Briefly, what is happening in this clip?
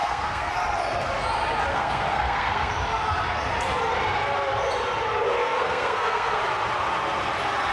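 Basketball being dribbled on a gym's hardwood floor, with repeated bounces over a steady din of crowd voices echoing in a large hall.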